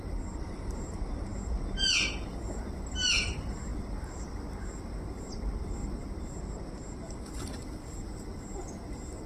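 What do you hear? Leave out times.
Outdoor yard ambience.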